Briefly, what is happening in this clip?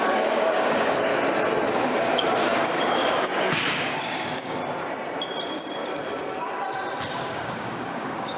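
Live sound of an indoor volleyball match in a gym hall: players' voices calling and chattering, with the sharp knocks of the ball being struck and hitting the floor.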